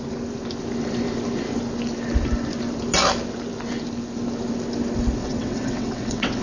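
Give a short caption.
Fish balls and kikiam frying in oil in a metal wok, a faint sizzle under a steady low hum. A metal spatula scrapes and clanks against the wok about a dozen times at uneven intervals as the pieces are turned.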